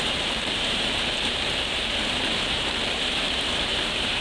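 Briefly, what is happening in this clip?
Steady rain falling, an even hiss that holds without change.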